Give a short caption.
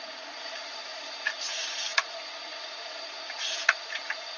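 A gloved hand and hand tool rubbing and pressing down a waterproofing membrane sheet.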